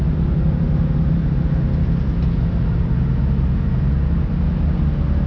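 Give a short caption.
Kawasaki Teryx KRX 1000 side-by-side's parallel-twin engine running steadily while driving, a continuous low drone.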